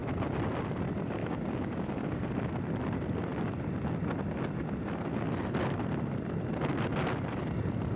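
Wind buffeting the microphone of a phone held up on a moving motorbike, a steady rush over the bike's engine and road noise, with brief louder gusts about five and a half and six and a half seconds in.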